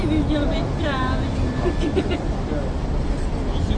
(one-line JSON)
{"title": "Botanicka zahrada, glasshouse", "date": "2011-04-11 14:47:00", "description": "interieur of the glass house of the botanical garden and the buffet nearby", "latitude": "50.07", "longitude": "14.42", "altitude": "202", "timezone": "Europe/Prague"}